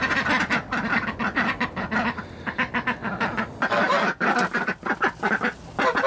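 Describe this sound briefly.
A flock of Khaki Campbell ducks quacking in rapid, overlapping calls, with a Toulouse goose honking among them, clamouring for food.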